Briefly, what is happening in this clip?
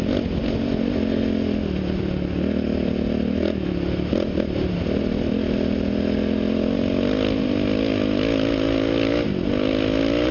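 Honda TRX450R sport quad's single-cylinder four-stroke engine running under way, its pitch rising and falling over and over as the throttle is opened and eased.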